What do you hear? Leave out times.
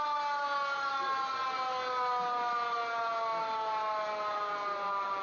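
Koshien Stadium's siren sounding one long, loud tone that slides slowly down in pitch.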